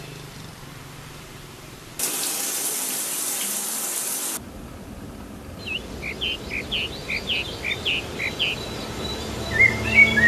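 A steady rushing hiss, like running water, for about two seconds that cuts off abruptly, then birds chirping in quick repeated notes, with louder, varied calls near the end over a low steady drone.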